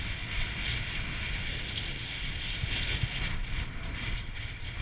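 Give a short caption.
Skis sliding and carving over snow at speed, with wind rushing over the helmet camera's microphone.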